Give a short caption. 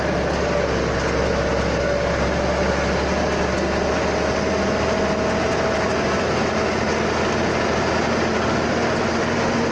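Truck engine running steadily while driving, heard from inside the cab, its note drifting slightly in pitch with no breaks.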